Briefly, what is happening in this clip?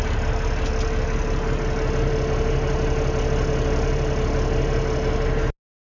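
Kenworth T800's emissions-deleted Cummins ISX diesel idling steadily, heard from inside the cab, with a steady droning tone over the low rumble.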